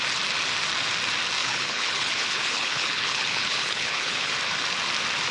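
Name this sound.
frying pan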